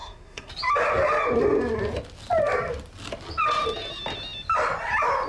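A dog barking and whining in four loud bursts, each up to about a second and a half long.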